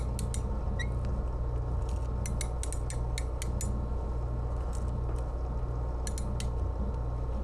Sound effects > Other mechanisms, engines, machines
MECHRtch-Blue Snowball Microphone Winch, Wind Up, Squeaky, Mechanical Nicholas Judy TDC
A mechanical winch winding up with some squeaking.
squeak, Blue-brand, Blue-Snowball, mechanical, foley, wind-up, winch, squeaky